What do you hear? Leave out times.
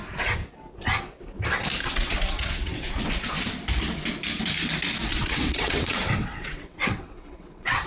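Rat terrier scrabbling and dashing about in post-bath zoomies, its claws and paws clicking and scraping rapidly on the floor.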